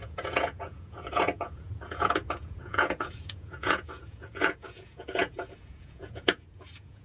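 Sewing scissors snipping through thick, fleecy fabric, about nine crunchy cuts at roughly one a second. A steady low rumble sits underneath, from wind buffeting the room.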